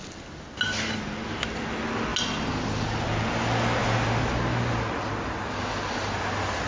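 Metal oil pump parts clinking as oiled billet gears are handled and set into a Ford Barra oil pump housing: a sharp ringing clink about half a second in and another about a second and a half later, over a low steady hum.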